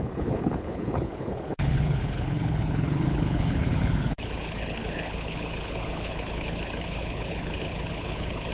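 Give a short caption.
Motor vehicles running slowly along a road: a steady low engine hum, with voices faintly under it. The sound changes abruptly several times.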